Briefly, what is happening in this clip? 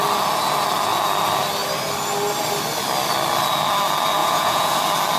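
Makita handheld circular saw cutting through a thick wooden slab, its motor whine dipping and recovering in pitch as the blade bites into the wood. The sound changes abruptly a few times.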